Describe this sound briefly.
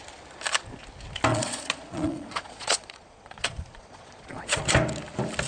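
Scattered clicks, clacks and rustling from airsoft rifles and gear being handled, including a magazine being pushed into a rifle.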